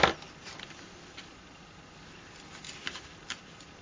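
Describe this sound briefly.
Hands rubbing and pressing clear adhesive tape onto a foam model-plane wing and handling the aileron: irregular scratching and crinkling with scattered small clicks.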